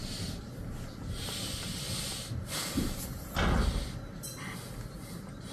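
A single loud knock about three seconds in, with a fainter knock just before it.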